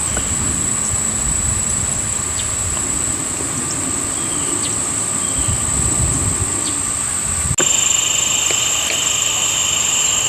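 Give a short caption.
Evening insects chirring steadily in a steady high-pitched chorus.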